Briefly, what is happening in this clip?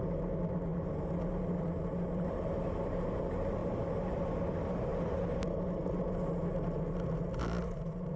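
Steady wind rush and road noise on a handlebar-mounted camera's microphone as a road bicycle rolls along asphalt.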